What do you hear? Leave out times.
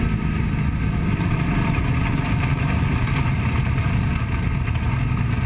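Dirt-track race car's engine heard from inside the cockpit at speed, its pitch rising and falling through the laps.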